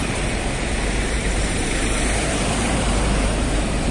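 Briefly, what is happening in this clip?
Busy city street ambience: steady road traffic noise with passers-by talking.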